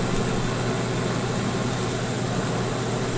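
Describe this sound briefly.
Electric arc welding on a steel control-yoke tube: a steady hiss and hum from the arc and the welder.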